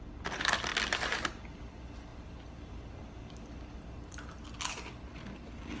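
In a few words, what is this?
plastic wrapper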